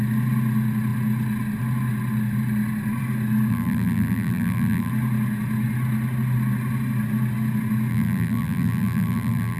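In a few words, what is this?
motorcycle engine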